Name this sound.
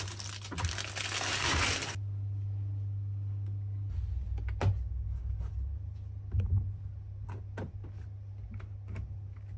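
mounting jig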